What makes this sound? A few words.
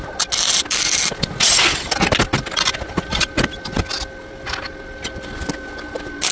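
welding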